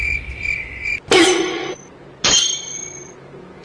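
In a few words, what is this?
trill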